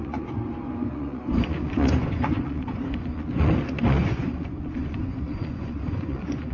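Hong Kong double-deck tram, a sixth-generation teak-bodied car, running along its tracks, heard from inside the car: a steady hum of motors and wheels on rail, swelling louder about one and a half and three and a half seconds in.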